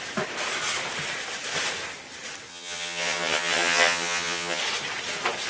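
Soft rustling and crinkling of packing material handled by hand while a shipped plant is unwrapped, with a few light clicks and a short lull a little past two seconds in.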